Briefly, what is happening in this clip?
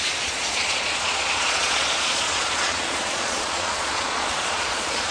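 Southern Railway West Country class steam locomotive 34092 City of Wells working a passenger train.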